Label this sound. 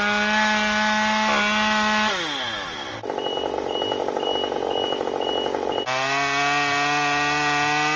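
chainsaw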